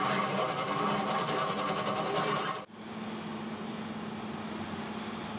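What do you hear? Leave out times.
Vermeer T655 Commander 3 rockwheel trencher cutting a narrow trench in hard rock: a loud, steady machine drone with a dense crackle of cutting.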